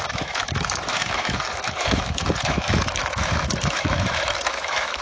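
A child's small bicycle with plastic training wheels rolling over a gravel track: a continuous crunching rattle of wheels on grit, with irregular low thumps underneath.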